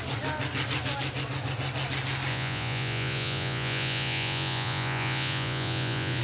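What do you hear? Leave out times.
Farm tractor's diesel engine running flat out under heavy load during a tractor pull, with a steady deep note.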